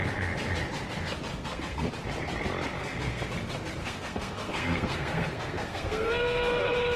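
Steam train running along the rails, then its whistle blows loudly near the end as a chord of several steady pitches, rising slightly as it starts.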